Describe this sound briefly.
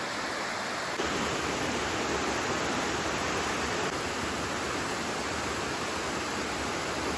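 Small waterfall cascading over rocks into a deep pool.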